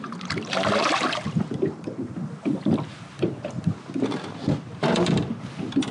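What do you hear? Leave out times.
Irregular knocks, clicks and scrapes of gear being handled in a small fishing boat.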